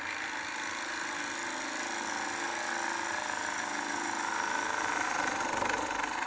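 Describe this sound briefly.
Robert Sorby ring tool cutting into green end-grain wood spinning on a lathe: a steady rasping, hissing cut that comes in three long passes. Between the passes there are short breaks where only the lathe's quieter running is heard.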